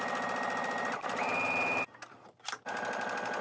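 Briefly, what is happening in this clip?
Domestic computerized sewing machine stitching a quarter-inch seam along pieced fabric strips, its motor whine stepping up and down in pitch as the speed changes.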